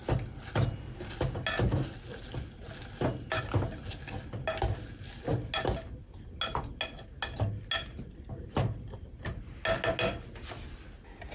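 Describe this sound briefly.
A santoku kitchen knife slicing carrot and green pepper on a wooden cutting board.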